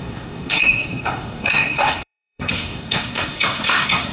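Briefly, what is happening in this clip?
Sharp metal-on-metal knocks at a hydraulic shop press.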